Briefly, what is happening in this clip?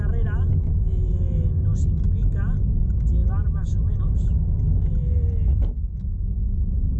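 Car driving on the road, heard from inside the cabin.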